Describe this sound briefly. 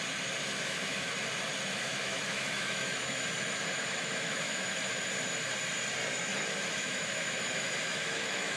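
Twin Otter's two PT6A turboprop engines running on the ground.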